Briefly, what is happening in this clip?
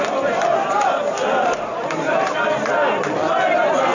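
A large outdoor crowd chanting and shouting together, many voices overlapping without pause.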